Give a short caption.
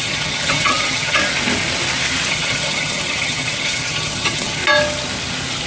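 A salmon steak sizzling as it fries in oil in a flat griddle pan.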